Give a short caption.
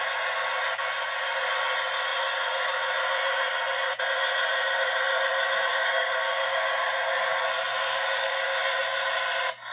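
CSX freight train cars rolling past, heard as a video played through a computer's small speakers: a steady rolling noise, thin and tinny with no bass.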